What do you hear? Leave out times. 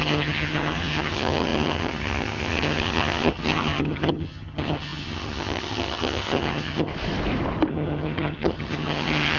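Wind buffeting an action-camera microphone over the hiss and rush of water spraying off a Liquid Force wakeboard's edge as it carves across the water. Occasional short knocks.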